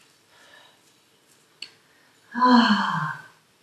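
A person sighing: one long out-breath about two and a half seconds in, its pitch falling as it trails off.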